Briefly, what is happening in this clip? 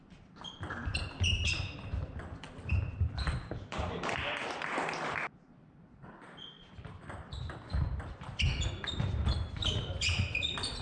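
Table tennis doubles rally: the ball clicking off bats and table.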